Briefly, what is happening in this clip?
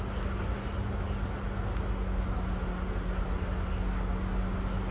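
Double-decker bus driving through a road tunnel, heard from inside: steady engine and road rumble with a low drone that steps up and down in pitch a few times.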